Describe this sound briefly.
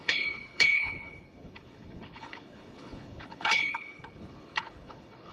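Steel pry bar levering a cast-iron bell housing off a Fordson Super Major engine. It gives repeated sharp metal-on-metal clinks and knocks that ring briefly as the doweled housing comes away slowly.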